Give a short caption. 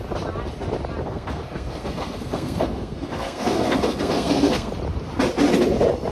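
Mumbai suburban electric train running, heard from its open doorway: a continuous rumble with the wheels clattering over rail joints and crossings.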